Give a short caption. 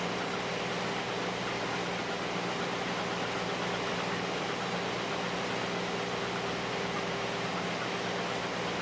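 Gut ship's marine diesel engine running steadily, an unchanging low hum with no change in pitch.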